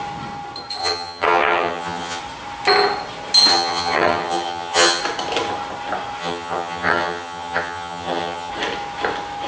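Irregular metallic clinks, taps and ticks of a steel T-nut and screw being fitted into the slot of a rotary table's face plate and worked with a hand wrench, with the sharpest clinks a few seconds in. A faint steady tone runs underneath.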